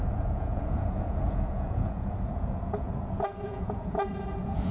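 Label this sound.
diesel locomotive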